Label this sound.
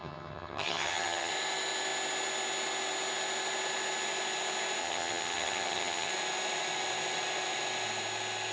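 belt sander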